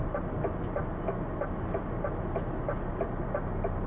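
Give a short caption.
DAF CF lorry's diesel engine idling while stationary, heard inside the cab.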